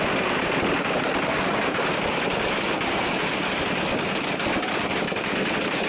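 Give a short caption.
Many firearms shooting into the air at once, automatic bursts and single shots overlapping into one dense, unbroken crackle of gunfire with tracer rounds.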